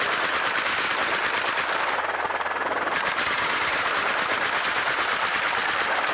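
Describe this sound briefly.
Automatic gunfire fired from a police helicopter, a fast, even rattle of shots that keeps going almost without a break.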